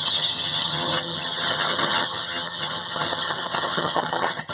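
High-voltage microwave oven transformer humming steadily under load while its current arcs and sizzles through a potato at the wire electrodes. It cuts off with a few crackles near the end as the power is switched off.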